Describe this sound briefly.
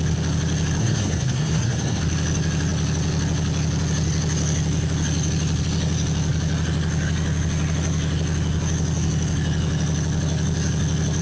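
2TE10M diesel locomotive's 10D100 two-stroke opposed-piston diesel engine running steadily under heavy load in a rheostat test, its output dumped into a resistor bank. A loud, steady deep drone with a thin, high whine over it.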